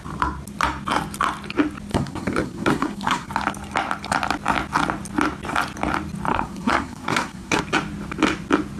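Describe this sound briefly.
Close-miked biting and chewing of a crumbly block of white chalk.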